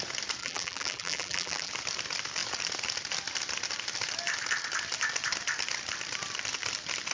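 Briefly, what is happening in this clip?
Many paintball markers firing at once in a big game, a dense unbroken rattle of shots with no let-up.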